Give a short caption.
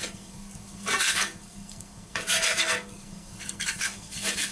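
Steel spatula scraping and chopping against a flat griddle (tawa) as it cuts through a bread omelette, in a series of short rasping strokes.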